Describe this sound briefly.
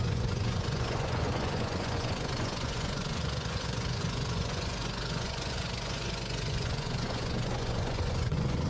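Engine of a motorized outrigger boat (bangka) running steadily under way, heard on board, with a steady hiss of wind and water rushing past the hull and outriggers.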